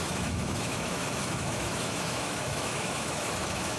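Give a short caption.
Steady rain falling on corrugated roof sheeting, an even hiss.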